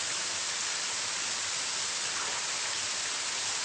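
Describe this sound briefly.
Small waterfall spilling over rocks into a stream: a steady, fairly loud rush of water.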